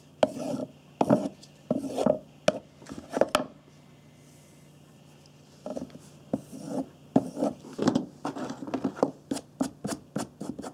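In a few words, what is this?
knife strop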